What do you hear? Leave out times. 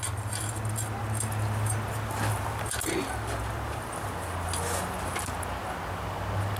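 Light metallic clinks and taps of a steel square and small steel plate being handled and set on a wooden stump.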